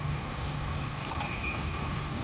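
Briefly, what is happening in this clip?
Horse trotting on a grass arena.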